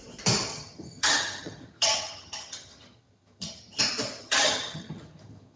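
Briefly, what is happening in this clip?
Stainless steel fermenter lid being fitted and latched: about a dozen sharp metallic clicks and taps at uneven intervals, each ringing briefly.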